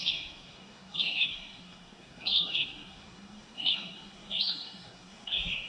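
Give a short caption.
A bird chirping over and over.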